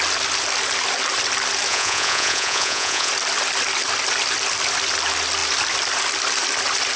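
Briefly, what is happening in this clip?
Steady running water like a flowing stream, an even hiss without breaks, with faint steady low tones underneath.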